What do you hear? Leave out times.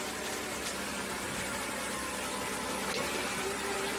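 Diesel engine of a Liebherr 900 road-rail excavator running steadily.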